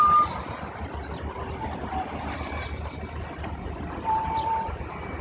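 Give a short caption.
Steady low rumble of vehicle engines, with a few short steady-pitched beeps.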